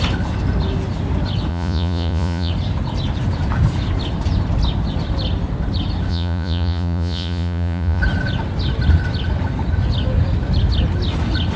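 Small birds chirping, a quick irregular run of short downward-sliding calls, a few each second, over a steady low background rumble.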